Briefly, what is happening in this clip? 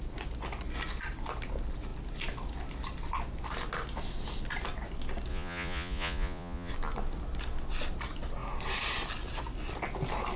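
Close-miked eating: steady chewing and mouth smacks, with many short clicks and scrapes of a metal fork working in an aluminium foil tray.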